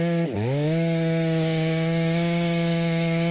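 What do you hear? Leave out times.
Stihl MS 500i fuel-injected two-stroke chainsaw held at full throttle while cutting down into a stump, its square-ground semi-skip chain throwing chips.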